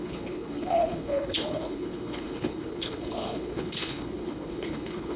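Close mouth sounds of eating corn on the cob: a few sharp, wet clicks of biting and chewing. Near the start there is a short falling hum of a voice, and faint whines sound now and then in the background.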